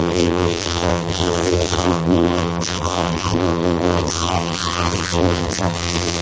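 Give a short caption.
Thick, fluffy freezer frost crunching as gloved hands scoop and squeeze it: a dense, irregular stream of soft crunches and crackles.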